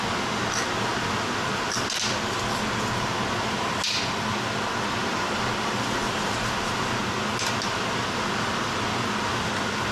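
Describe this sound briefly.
Steady fan-like shop hum with a few scattered sharp metallic clicks and taps as a hex key works at the line-boring bar and its fixture.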